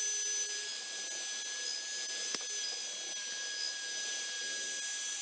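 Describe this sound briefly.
Homemade CNC router's spindle running at speed with a steady high whine.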